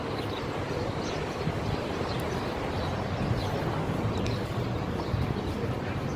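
Steady outdoor street noise picked up on a phone while walking: a low, even rumble with a few faint ticks.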